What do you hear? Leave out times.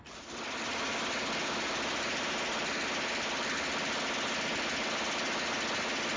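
Fully automatic AR-pattern rifle firing long, continuous bursts on an indoor range.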